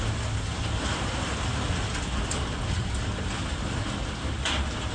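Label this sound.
hum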